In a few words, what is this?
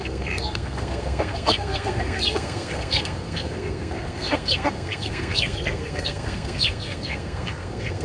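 duck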